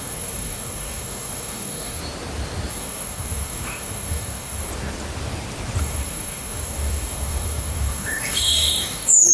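Male red-winged blackbird calling: a short, harsh buzzy call near the end, followed at once by a loud, high whistle sliding steeply down in pitch. Faint short calls come earlier.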